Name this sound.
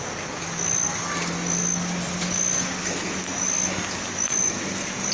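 insect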